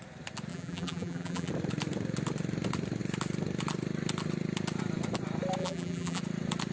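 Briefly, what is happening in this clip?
Hooves of a Sindhi mare trotting on a tarmac road while she pulls a two-wheeled cart, a steady clip-clop.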